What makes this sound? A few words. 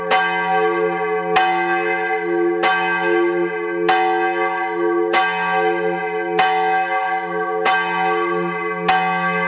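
church bell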